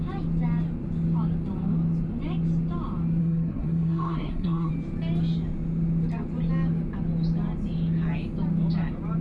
from Ruiyuan Station to Luye Station, the sound of message broadcasting, Train noise, Binaural recordings, Zoom H4n+ Soundman OKM II
Luye Township, Taitung County, Taiwan, 15 January